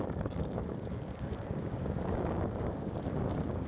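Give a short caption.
Rushing wind and tyre noise from a bicycle descending a paved road, growing louder as it picks up speed.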